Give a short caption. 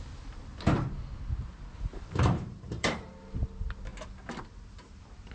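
Car body panels being opened and shut.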